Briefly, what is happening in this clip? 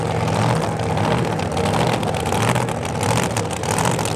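Funny car V8 engines idling loudly through open headers, with a crackling, lumpy exhaust.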